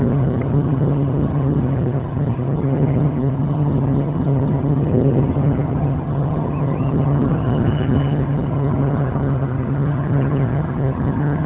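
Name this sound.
cricket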